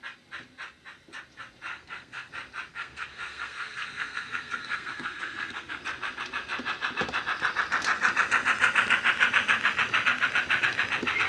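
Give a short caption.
Sound decoder of a Dapol OO gauge GWR Large Prairie model steam locomotive, playing Jamie Goodman's sound file through a small speaker in the smokebox. Its exhaust beats start slow and quicken into a fast, steady rhythm as the engine gets away.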